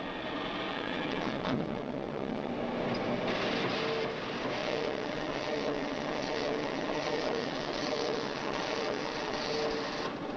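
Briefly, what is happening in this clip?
Type-bar line printer of an IBM 1440 data processing system running a print job.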